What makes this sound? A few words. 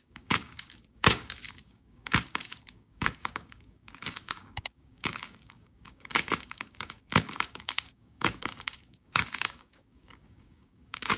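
slime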